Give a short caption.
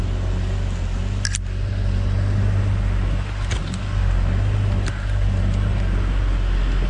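Truck engine running at low speed as the vehicle crawls along a rough dirt trail, its pitch rising and falling several times with the throttle.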